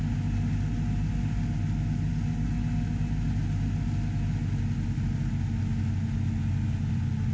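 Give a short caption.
Heavy diesel machinery running steadily at a constant pitch: a Claas Jaguar 870 self-propelled forage harvester chopping corn for silage, with a tractor pulling the forage wagon alongside.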